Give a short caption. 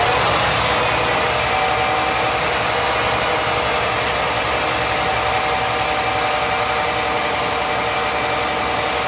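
Cummins N14 CELECT+ inline-six diesel engine idling steadily.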